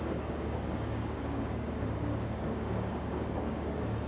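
Boat's engine running steadily with a low drone as it crosses the frozen sea, under a constant rushing noise.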